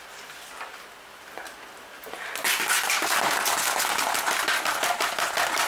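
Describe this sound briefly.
Orchid bark potting mix being dug through and pulled apart by hand and tool.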